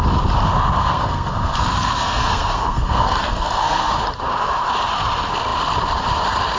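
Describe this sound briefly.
Wind rushing over the microphone of a moving skier, with the hiss of skis sliding over packed snow.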